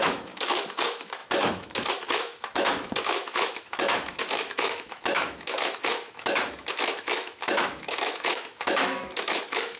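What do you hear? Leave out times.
Nerf Rival Jupiter blaster firing foam rounds and being primed between shots until it is empty.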